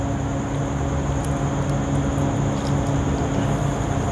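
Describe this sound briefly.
Metal spoon scooping boiled chickpeas out of a clay pot into an enamel bowl.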